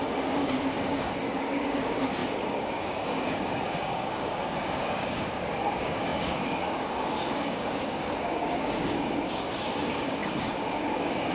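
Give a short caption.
Container wagons of a CargoNet intermodal freight train rolling past.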